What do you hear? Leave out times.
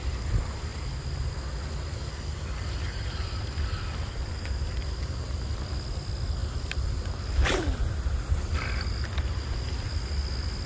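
Crickets and other insects chirring in a steady, even high trill over a low rumble.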